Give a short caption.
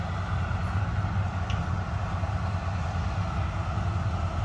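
Vardhman tracked combine harvester running steadily while it harvests paddy: a constant low engine drone with a hum from the machinery over it.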